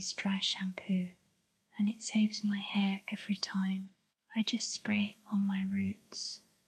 Sound effects > Objects / House appliances
✨ Too busy to wash your hair? Same. Moxie Dry Shampoo is my go-to lifesaver. No white cast, no weird texture—just clean, voluminous hair in seconds. Literally looks freshly washed. This belongs in your self-care stash. 💕 #DryShampoo #HairCareRoutine #SelfCareEssentials #MoxieMagic #ASMRBeauty #FluffyHairHack #FacelessUGC #HaircareTips